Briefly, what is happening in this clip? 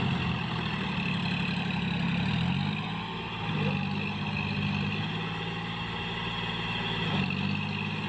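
John Deere 5045D tractor's three-cylinder diesel engine running steadily under load as it drives through paddy mud on cage wheels.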